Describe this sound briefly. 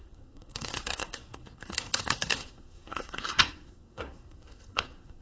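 A deck of tarot cards being shuffled by hand: scattered sharp snaps and taps of the cards.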